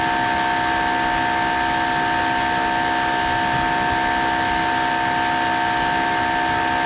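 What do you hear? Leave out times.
Steady electrical hum and hiss from a webcam's audio: several unchanging tones over a constant noise floor, with no other sound.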